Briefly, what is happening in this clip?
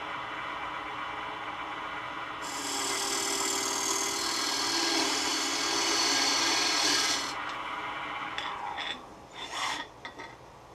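Turning tool cutting into a spinning wooden disc on a Laguna Revo 12/16 wood lathe, hollowing its centre hole.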